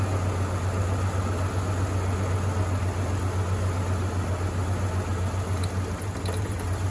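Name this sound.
truck engine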